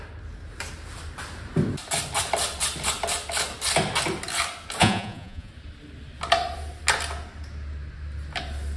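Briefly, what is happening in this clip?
Metal hand tools clicking and knocking during scooter transmission work.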